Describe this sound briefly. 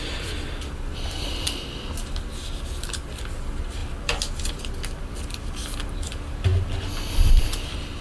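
Trading cards being slid into plastic card sleeves: soft, scattered rustles and small clicks of plastic and card.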